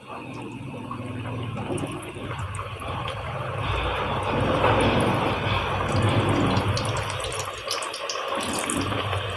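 Chicken samosa pinwheels sizzling as they deep-fry in oil on a low flame, a steady hiss that builds over the first few seconds and eases slightly near the end.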